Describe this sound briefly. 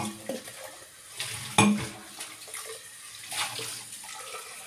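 Kitchen work sounds: a few sharp knocks of cookware or utensils.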